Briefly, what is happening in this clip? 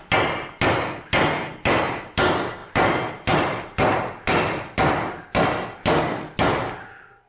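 Steady hammer blows on a steel sleeve, driving it into a new bushing in a VW trailing arm.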